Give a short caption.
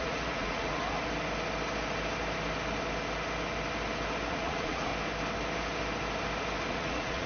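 A steady mechanical drone like an idling engine, with a constant tone running through it.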